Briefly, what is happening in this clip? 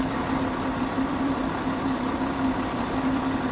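A train's engine running steadily at idle, a constant hum.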